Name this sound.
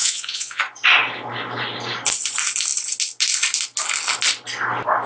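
arc welder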